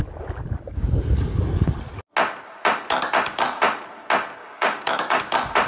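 Low rumble of wind and road noise from a moving motorcycle that cuts off suddenly about two seconds in. After it comes a run of sharp hits, each with a short ringing tail, about two a second, from an intro sting.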